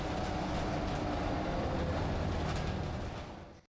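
Interior of a moving bus: steady engine and road noise rumbling in the cabin. It fades out near the end and then cuts off abruptly to silence.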